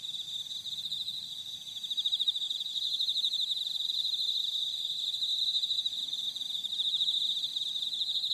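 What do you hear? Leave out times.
Insects trilling in a continuous high-pitched chorus that never breaks, only swelling and dipping slightly in loudness now and then.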